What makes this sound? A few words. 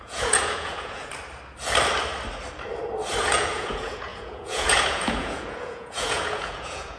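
breathing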